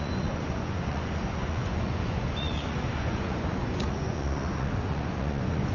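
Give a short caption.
Steady low outdoor rumble, like distant traffic.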